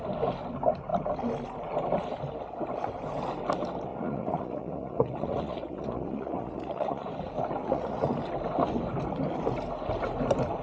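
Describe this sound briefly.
Sea water splashing and gurgling steadily against the hull of a 475 fishing kayak and around its paddle blades as it is paddled through choppy water, with small uneven splashes throughout.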